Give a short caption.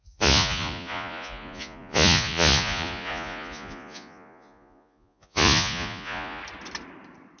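Full-bore rifle shots on a shooting range.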